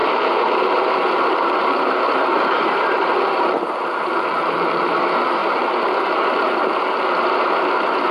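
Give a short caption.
Steady, loud hiss of noise on an old home-movie soundtrack.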